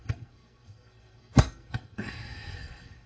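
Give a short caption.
Hard knocks and clatter from an espresso tamper and a metal portafilter being handled and set down on a tamping mat, with two short stretches of scraping or rubbing between the knocks. The tamper is lifted off the tamped puck and put back in its stand.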